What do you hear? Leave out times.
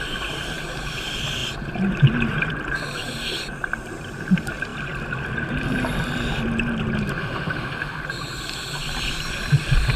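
Underwater audio of scuba breathing.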